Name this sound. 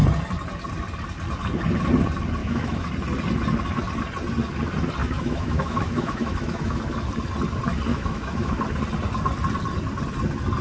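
jet ski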